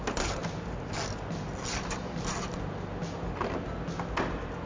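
Hand ratchet with a 10 mm socket and extension clicking in short, irregular strokes, backing bolts out of a plastic underbody splash shield.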